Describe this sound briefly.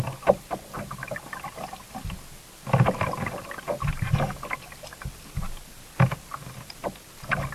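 Kayak being paddled: irregular soft splashes as the paddle blades dip, with water lapping and knocking against the hull.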